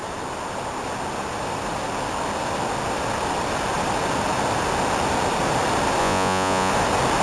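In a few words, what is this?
waterfall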